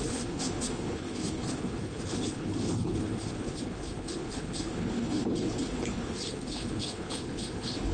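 Gillette Tech double-edge safety razor scraping through lathered stubble: faint, crisp scratching in short strokes, two or three a second, with one soft knock about five and a half seconds in.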